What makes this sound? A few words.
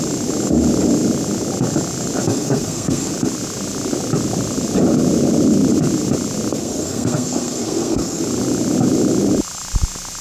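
basketball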